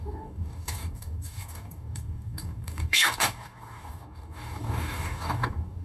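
Expanded-polystyrene (styrofoam) shipping box squeaking as its tight-fitting lid is knifed and pried loose: small scrapes and clicks, then two sharp squeaks in quick succession about two and a half seconds in, followed by softer foam-on-foam rubbing.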